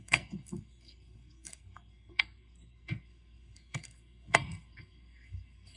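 Small kitchen knife chopping peeled ginger root into portions, making a dozen or so irregular sharp taps as the blade meets the cutting board.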